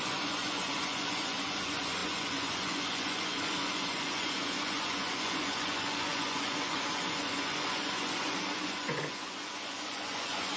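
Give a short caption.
Large vertical band saw ripping a thick hardwood slab: a loud, steady noise of the blade cutting through the wood.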